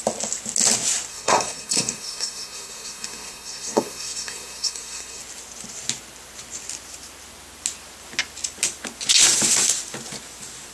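African grey parrot tearing and rustling toilet paper and picking at a round bristle hairbrush with its beak: scattered light clicks and papery rustles, with the loudest rustle about nine and a half seconds in.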